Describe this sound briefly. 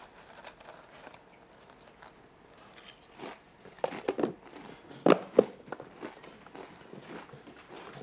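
A person chewing and crunching a snack, with small crackling bites throughout.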